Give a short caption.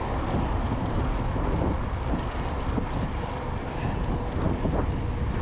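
Steady, loud wind and rolling noise from riding a mountain bike, the wind rumbling over the microphone.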